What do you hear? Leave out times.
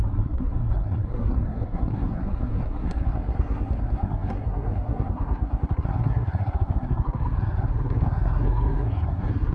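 Motorcycle engine running steadily under way.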